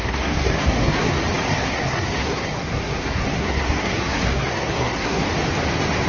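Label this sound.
rain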